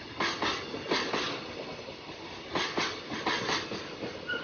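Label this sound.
freight train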